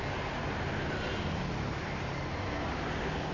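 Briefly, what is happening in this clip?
Road traffic: vehicle engines running steadily.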